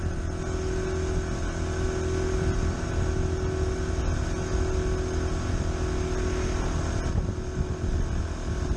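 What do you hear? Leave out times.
Honda Super Cub C125's 125 cc air-cooled single-cylinder four-stroke engine running steadily at cruising speed, heard from the handlebars with heavy wind noise on the microphone.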